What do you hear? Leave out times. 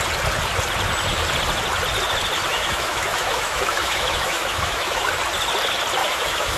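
Shallow stream running steadily over a stony bed.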